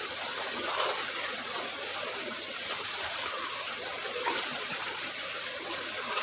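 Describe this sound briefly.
Biryani masala with quail sizzling steadily in a non-stick wok.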